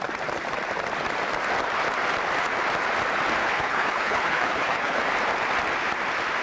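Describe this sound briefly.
A large assembly applauding.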